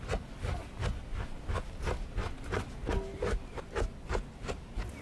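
Kitchen knife tapping down onto a wooden cutting board, a series of short, sharp knocks about three a second, as a lemon is cut. The knocks stop about four and a half seconds in.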